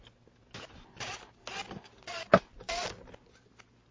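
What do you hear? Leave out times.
Tools and metal parts being handled on a workbench: a string of short knocks, clicks and rustles.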